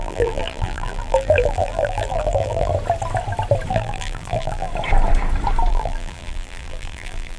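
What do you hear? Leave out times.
Underwater sound through a camera's waterproof housing during a spearfishing dive.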